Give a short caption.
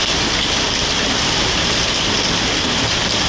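Steady rain falling.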